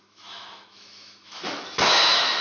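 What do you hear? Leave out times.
A barbell loaded with rubber bumper plates dropped from overhead onto a lifting platform: a heavy crash.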